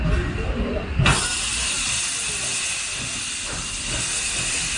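Steam hissing hard from the open cylinder drain cocks of the 1906 StEG-built 0-8-0 steam locomotive 414.096 as it moves off slowly. The hiss starts suddenly about a second in and holds steady, easing off near the end.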